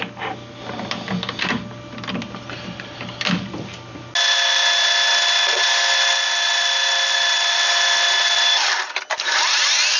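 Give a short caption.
Metal parts knocking and clicking as a metal tube is set into a metal lathe's six-jaw chuck.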